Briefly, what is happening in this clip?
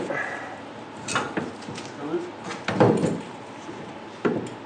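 C6 Corvette power steering rack knocking and clunking against surrounding metal parts as it is worked by hand into its mounts. The knocks are irregular, about five in all.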